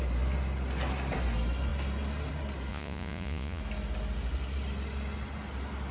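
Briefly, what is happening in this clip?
Cat 930 wheel loader's diesel engine running steadily as it works its snow plow.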